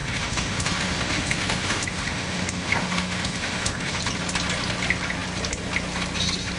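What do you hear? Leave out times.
Shower water running: a faint, even spray with many small patters and drips, over a low steady hum.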